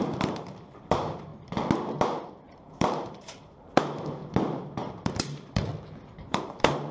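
Rifle fire from a busy shooting line: a rapid, irregular string of about fifteen shots from several rifles, some overlapping, each trailing off in a short echo.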